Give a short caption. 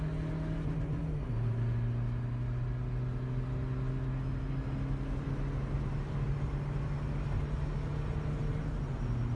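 Opel Corsa C 1.7 DTI turbodiesel, tuned with a hybrid turbo and a straight-pipe exhaust, heard from inside the cabin.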